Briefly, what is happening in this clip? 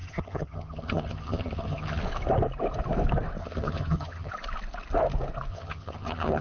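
Underwater splashing and bubbling from swimmers working a net, muffled through an underwater camera, with many irregular knocks.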